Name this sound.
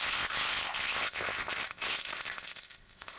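crunching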